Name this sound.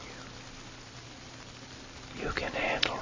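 whispering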